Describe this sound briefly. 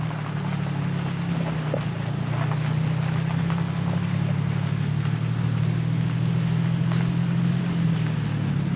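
Engine of a small pickup-based passenger truck running steadily as it drives along a gravel road, with a continuous low drone and road noise.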